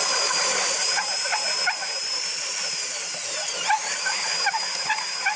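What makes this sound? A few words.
power drill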